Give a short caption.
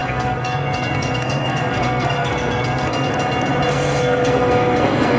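A diesel-hauled commuter train with bilevel coaches passes close by. The locomotive engine runs with a steady hum, growing gradually louder as the train goes by.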